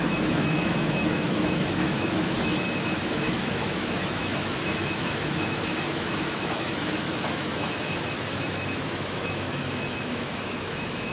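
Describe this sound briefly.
KBA Rapida 105 seven-colour sheetfed offset press running: a loud, steady machine din with a thin high whine over it.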